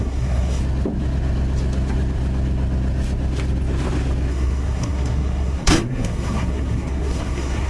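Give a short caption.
1974 Ford F-250 pickup's engine idling steadily while parked.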